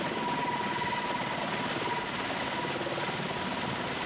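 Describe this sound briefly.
Mil Mi-26 heavy-lift helicopter's turbines and rotor running loud and steady as it lifts off close by.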